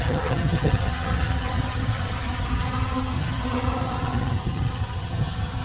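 Quadcopter drone's electric motors and propellers buzzing steadily with small shifts in pitch as it comes down to land, settling on the ground near the end. Wind buffets the microphone in low gusts.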